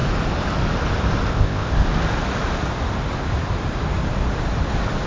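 Steady outdoor city-street background noise, an even rushing haze with no distinct events, cut off suddenly near the end.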